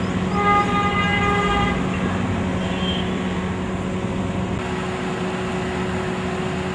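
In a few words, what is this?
vehicle horn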